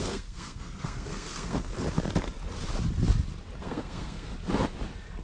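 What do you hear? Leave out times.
Dry grass and reeds rustling and crackling in irregular bursts as they are grabbed and stuffed by hand into a duck blind's grass cover, with wind rumbling on the microphone.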